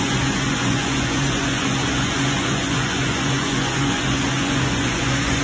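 Steady electrical and machinery hum: a few low, even tones over a constant hiss, with no knocks or changes.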